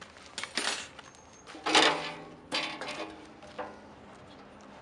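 Sheet-metal walls and legs of a homemade folding barbecue grill clanking as it is folded shut like a book. Several sharp metal clanks, each with a brief ring, come over about three seconds, and the loudest falls about two seconds in.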